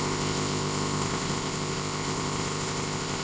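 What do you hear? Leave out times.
Engine-driven water pump running steadily at a constant speed while it drains the water.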